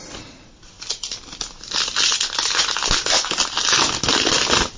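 Foil wrapper of a basketball trading-card pack being torn open and peeled back by hand: dense crinkling and tearing that starts about a second in and stops shortly before the end.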